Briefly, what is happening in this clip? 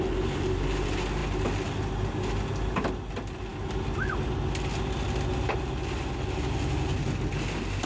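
Cabin noise from a car driving at highway speed in heavy rain: a steady engine and tyre drone on the wet road, with many sharp ticks of rain striking the windshield and roof.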